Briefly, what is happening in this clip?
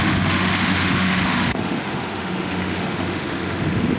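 Diesel engine of a Kubota walk-behind power tiller running steadily with an even hum.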